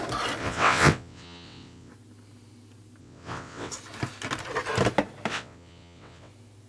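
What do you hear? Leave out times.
Plastic body and hose of a Shark NV201 upright vacuum being handled and turned over during disassembly: scattered knocks, clicks and scraping of hard plastic, with quiet gaps between. The vacuum's motor is not running.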